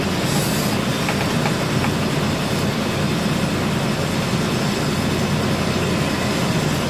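Mitsubishi Fuso Fighter truck's diesel engine idling, a steady low hum heard from inside the cab.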